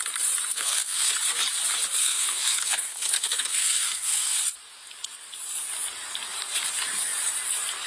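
Police body-camera microphone picking up heavy rustling and hiss from the wearer's movement, with scattered clicks and knocks. The noise drops off suddenly a little past halfway, then a steadier hiss builds back.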